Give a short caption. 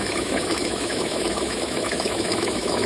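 Tap water pouring in a steady stream into a plastic spin-mop bucket, splashing onto the soaked mop head as the bucket fills.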